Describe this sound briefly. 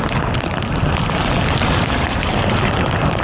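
Wind buffeting the camera's microphone: a steady rough rush full of crackles, with a low rumble, easing briefly a couple of times.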